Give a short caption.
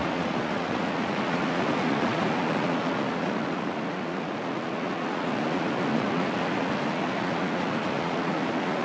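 Ocean surf breaking on a sandy beach.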